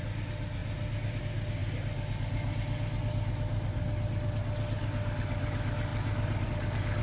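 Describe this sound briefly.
Freight train wagons rolling past, with wheels clattering over the rails and some wheel squeal.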